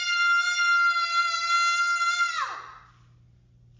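A young girl's loud, high-pitched scream, held on one steady note, trailing off with a falling pitch a little under three seconds in.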